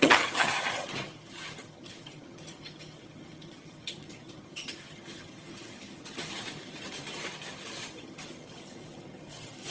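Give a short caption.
A plastic scoop scraping and pouring a dry ingredient into an aluminium stockpot and knocking against the pot and plastic buckets.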